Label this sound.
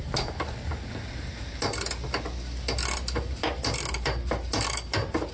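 ratchet wrench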